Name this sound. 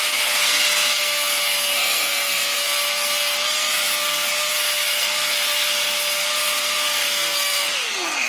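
angle grinder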